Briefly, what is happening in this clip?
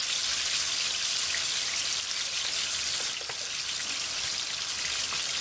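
Whole snapper sizzling as it shallow-fries in hot oil in a frying pan.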